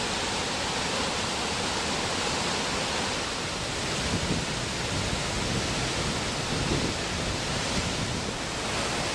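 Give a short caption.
Large waterfall with a heavy flow: a loud, steady, even rush of falling water.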